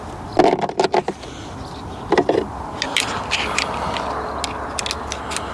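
Scattered clicks and clacks, singly and in short clusters, from a hand crimping tool and its interchangeable jaws being handled and changed over, over a steady low background hiss.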